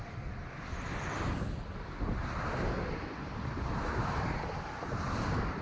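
Cars passing close by on a two-lane highway, their tyre and engine noise swelling and fading several times, with wind rumbling on the microphone.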